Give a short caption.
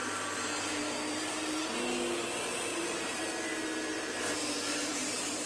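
Benchtop table saw running and cutting a facet into a thick laminated wooden clock blank, the motor's whine sagging in pitch as the blade bites into the wood and recovering.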